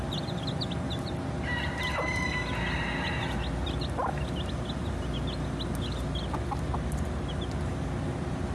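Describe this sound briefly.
A mother hen clucking in four short bouts, while her chicks keep up a constant high peeping. A steady low hum runs underneath.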